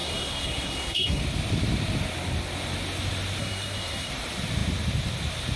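Steady rush of a waterfall. A short vehicle horn toot comes about a second in, followed by the low rumble of a vehicle engine passing for a couple of seconds.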